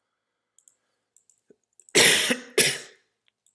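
A person coughing twice in quick succession, the two coughs about half a second apart, after a couple of seconds of quiet.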